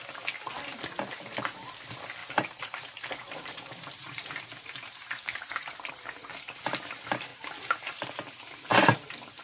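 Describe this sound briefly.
Chapli kebabs deep-frying in hot oil: a steady crackling sizzle with scattered sharp pops.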